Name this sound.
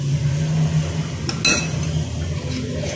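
spoon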